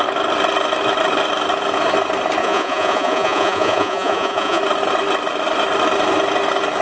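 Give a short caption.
Drill press running steadily, with several steady tones in its hum, as the spinning M6 threaded rod is drilled down its centre on a 3 mm bit held in the vise. The rod is worked up and down to let the shavings out as the bit's fluting runs out.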